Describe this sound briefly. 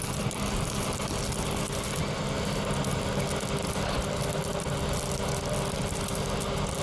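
CASE wheel loader's diesel engine running as it pushes snow.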